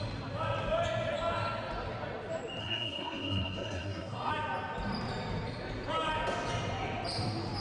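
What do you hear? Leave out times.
Indoor basketball game in a large, echoing gym: a basketball bouncing on the wooden court, with players and spectators calling out indistinctly.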